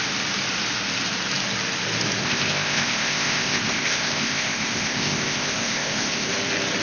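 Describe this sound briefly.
Steady, dense rain-like hiss with no breaks, strongest in the upper range.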